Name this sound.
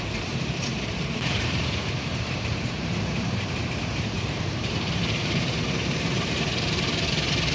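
freight train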